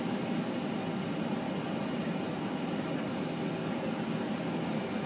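Steady cabin noise of a Boeing airliner descending on approach: a continuous low rush of engine and airflow noise heard from inside the passenger cabin.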